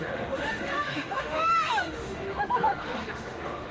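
Audience chatter: many people talking at once, with one voice calling out about halfway through.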